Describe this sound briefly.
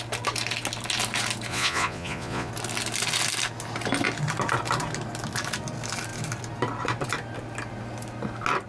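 Wire whisk beating milk and instant pudding mix in a glass Pyrex measuring cup: its wires rapidly click and scrape against the glass in a steady rhythm.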